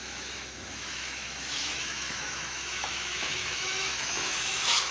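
OO gauge model train running on the layout: a steady hiss that builds up, with one sharp, brief burst near the end.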